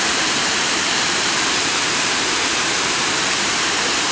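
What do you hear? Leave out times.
Waterfall on a mountain stream: water pouring and splashing in a steady rush.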